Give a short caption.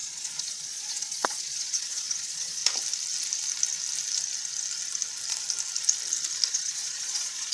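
Rolled crepes filled with cottage cheese frying in bubbling hot fat in a pan, a steady high sizzle throughout.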